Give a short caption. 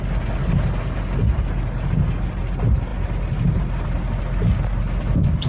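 Inside the cabin of a 2016 Audi Q5 3.0 TDI driving slowly in heavy rain: rain on the roof and windshield.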